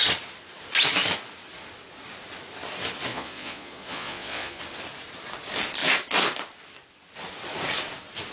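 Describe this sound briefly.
A shiny quilted jacket being torn apart by hand.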